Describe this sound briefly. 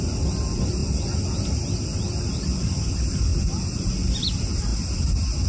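Outdoor hillside ambience: a steady high-pitched insect chorus over a low, uneven rumble.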